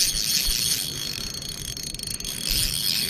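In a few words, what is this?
fishing reel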